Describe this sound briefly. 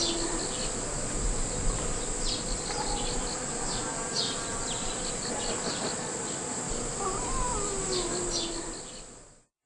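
Honeybees buzzing at flowers over a steady high-pitched insect chorus, with short high chirps scattered through.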